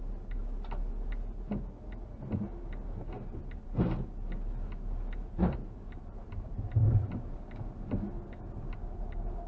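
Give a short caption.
Car's turn-signal or hazard-light relay ticking steadily and evenly inside the cabin, over a low road rumble.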